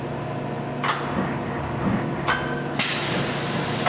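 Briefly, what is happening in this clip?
2000 Agma VMC-84 vertical machining center running its test program: a steady motor hum with about a dozen sharp mechanical clunks from the side-mount tool changer and moving axes.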